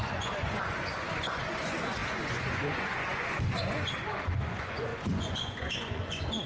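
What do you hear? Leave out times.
Table tennis rally: the ball clicking sharply off bats and table, several hits at an uneven pace, over a steady murmur of voices from the hall.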